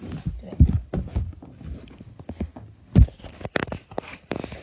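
Handling noise from the camera being moved about: rustling and scattered knocks, with one loud thump about three seconds in.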